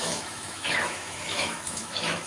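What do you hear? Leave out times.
Shower head spraying water onto a person and the tiled floor, a steady splashing hiss.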